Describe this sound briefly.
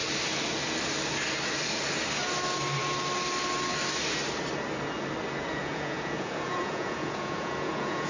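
Machine-shop background noise.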